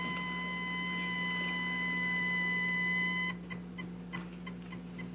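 Heart-monitor flatline: one steady high beep tone, slowly growing louder, the monitor's sign that the heart has stopped. It cuts off suddenly about three and a half seconds in, and faint quick ticks follow, about four or five a second.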